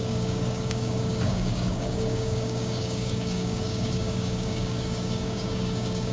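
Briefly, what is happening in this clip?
Haas VF-6 vertical machining center milling under flood coolant: the steady hiss and splash of coolant spray over the hum of the running machine.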